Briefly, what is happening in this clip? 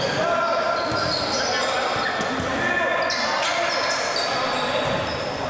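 Basketballs bouncing on a hardwood gym floor during play, with sneakers squeaking and indistinct players' and spectators' voices, all echoing in a large gym.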